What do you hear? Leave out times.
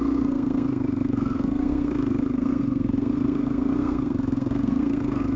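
Single-cylinder four-stroke dirt bike engine running at steady revs.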